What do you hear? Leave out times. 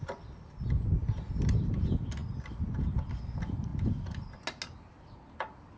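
Scattered small clicks and taps as the plastic air filter cover is fitted back onto a Briggs & Stratton mower engine and its screw is turned with a screwdriver.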